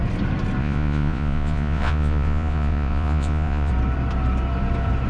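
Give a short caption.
Massey Ferguson 7718S tractor's six-cylinder diesel engine and drivetrain running steadily under load, heard from inside the cab, with a whine whose pitch shifts a few times and occasional light ticks.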